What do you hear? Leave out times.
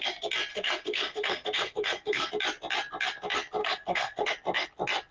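A chain hoist ratcheting as its chain is let out to lengthen it.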